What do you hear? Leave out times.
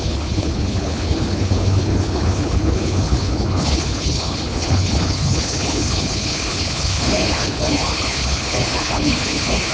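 Interior sound of an MTR M-Train (Metro-Cammell electric multiple unit) pulling away and gathering speed underground.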